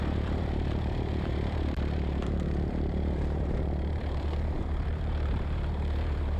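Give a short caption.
Piper Cherokee's piston engine and propeller running steadily, heard from a camera mounted on the tail stabilator, a constant low drone with a rushing noise over it.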